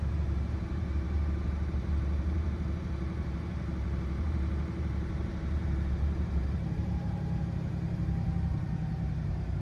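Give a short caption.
Dennis Trident double-decker bus heard from inside the saloon: its diesel engine and Voith automatic gearbox running under way.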